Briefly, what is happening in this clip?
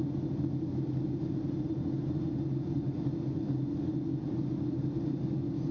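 Steady low drone of a Boeing 757-200 in flight, heard from a window seat inside the passenger cabin: engine and airflow noise that holds the same level and pitch throughout.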